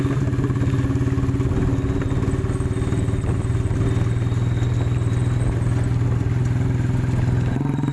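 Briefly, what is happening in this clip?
Motorcycle engine running steadily on the move.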